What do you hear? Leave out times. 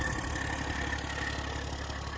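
Detroit Series 60 12.7-litre inline-six turbo diesel running on an engine test stand.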